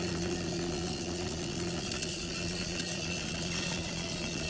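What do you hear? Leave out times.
Drum sample roaster running with a steady motor and fan hum.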